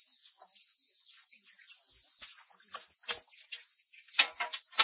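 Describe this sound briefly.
A steady, high-pitched insect chorus of shrill chirring.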